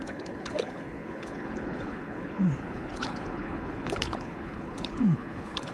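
Water sloshing and gurgling as a hooked fish thrashes at the surface while it is played in. There are two short, falling gulps, about two and a half and five seconds in.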